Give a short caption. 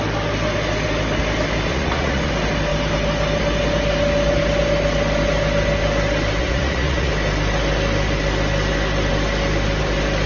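Bagasse dryer machinery running steadily: the electric motor, belt conveyors carrying shredded bagasse and the rotary dryer drum make a continuous loud drone with a low hum.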